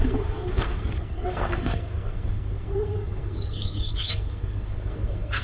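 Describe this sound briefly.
Small songbirds singing faintly.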